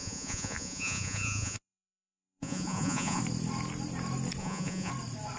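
Countryside morning ambience: birds chirping in short notes over a steady high insect drone. It breaks off into a brief silence about one and a half seconds in, and afterwards a faint low hum runs under the insects.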